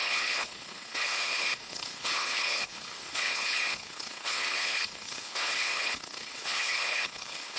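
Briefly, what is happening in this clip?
Ultrasonic vibrating sieve machine running.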